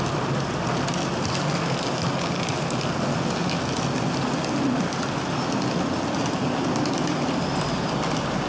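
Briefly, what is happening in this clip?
Model trains running on the track: a steady rattling rumble of metal wheels and motor.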